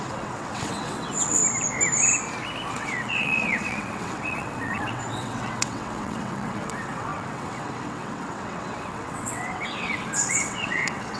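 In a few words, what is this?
bird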